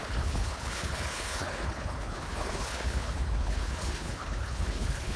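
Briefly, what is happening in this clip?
Wind buffeting the microphone in a heavy, gusting low rumble over a steady rush of choppy harbour water, heard from the deck of a moving ferry.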